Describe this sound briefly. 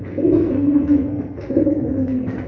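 Domestic pigeons cooing repeatedly.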